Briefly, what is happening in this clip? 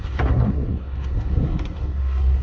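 Wind buffeting the microphone over the steady low drone of a fishing boat's engine, with scattered clicks and rattles of lobster shells being handled in a plastic crate.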